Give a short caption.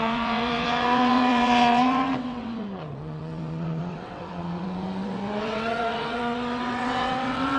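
Honda S600's small high-revving twin-cam four-cylinder engine pulled hard and eased off again and again through a gymkhana course, its pitch sweeping up and down.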